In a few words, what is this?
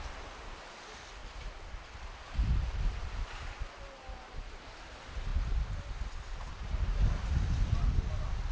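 wind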